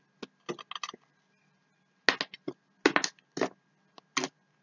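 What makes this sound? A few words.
slime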